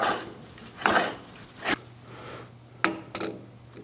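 3D-printed PLA spindle nose protector being screwed by hand onto the lathe's threaded L00 spindle nose: three rasping turns a little under a second apart. Then a few sharp clicks and short knocks as a magnetic dial-indicator base is handled and set on the lathe.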